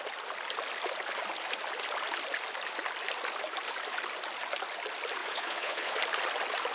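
Shallow rocky stream rushing over boulders in small cascades: a steady splashing rush of water.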